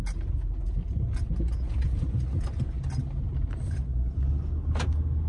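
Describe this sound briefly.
A car's engine and road noise, a steady low rumble heard from inside the moving car's cabin, with scattered light clicks and rattles.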